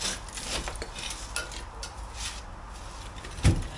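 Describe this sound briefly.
Gloved hands clearing loose cavity-wall insulation and block debris out of a cut opening in a blockwork wall: scattered scraping, rustling and light clinks of concrete block fragments.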